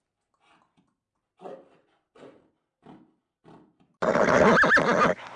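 A few faint, evenly spaced taps, then a horse whinnying loudly, starting suddenly about three and a half seconds in with a call that rises and falls in pitch.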